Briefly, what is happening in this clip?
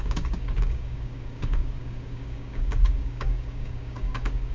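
Typing on a computer keyboard.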